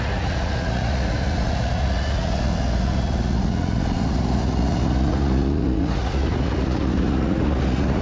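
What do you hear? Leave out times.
BMW R18's 1,800 cc boxer twin under way, mostly buried in heavy wind noise on the microphone.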